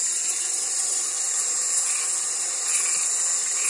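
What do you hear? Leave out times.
Night chorus of frogs and tree frogs.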